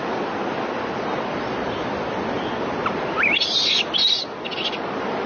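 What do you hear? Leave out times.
Baby macaque crying.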